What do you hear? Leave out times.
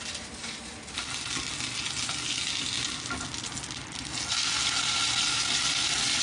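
A5 Wagyu steak sizzling as it fries in oil in a non-stick frying pan.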